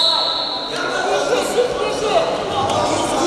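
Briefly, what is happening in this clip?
Referee's whistle.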